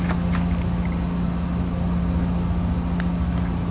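A steady low hum, with a few faint short scratches of a craft knife cutting through paper on a cutting mat.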